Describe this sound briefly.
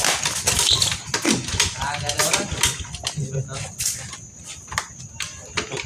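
Badminton doubles rally: sharp racket strikes on the shuttlecock and quick footsteps on the court, heard as a string of separate clicks.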